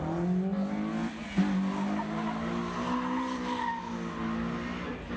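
Car accelerating hard from a standing start, its engine revs climbing and then holding high, with tyres squealing. There is a sharp click about one and a half seconds in, and the engine note drops away near the end.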